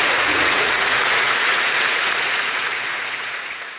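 Audience applauding, steady at first and then fading out over the last couple of seconds.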